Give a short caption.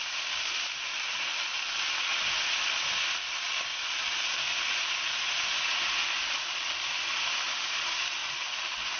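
Bok choy stir-frying in oil and fish sauce in a hot wok: a steady sizzling hiss as the greens are stirred with chopsticks.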